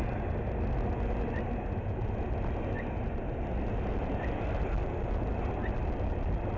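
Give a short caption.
Freight train passing close by: a loud, steady rumble and rattle of cars rolling along the track.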